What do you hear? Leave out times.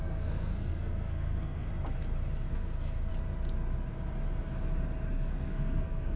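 Truck's diesel engine running, heard from inside the cab as a steady low rumble with a thin steady tone over it.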